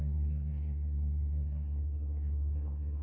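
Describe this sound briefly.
An engine running nearby.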